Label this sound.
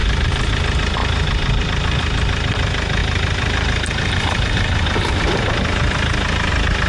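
pickup truck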